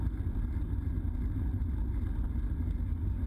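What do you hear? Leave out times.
Wind buffeting a GoPro camera's microphone on a moving bicycle.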